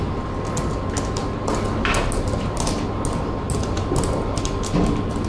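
Laptop keyboard being typed on: irregular runs of faint key clicks as shell commands are entered.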